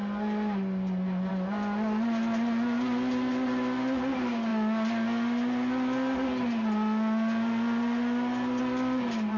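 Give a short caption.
Peugeot 106 Kit Car rally car's four-cylinder engine heard from inside the cabin, running hard at high revs on a special stage.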